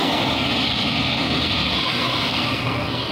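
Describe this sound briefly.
Stir-frying over a high-flame gas burner: a steady rush of burner flame and frying under a metal ladle that repeatedly scrapes and clanks against the steel pan.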